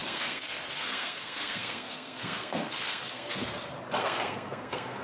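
Scraping and rustling as someone pushes through a doorway overgrown with dry branches and debris. A long scrape starts just after the beginning and lasts about two seconds, followed by several shorter rustles.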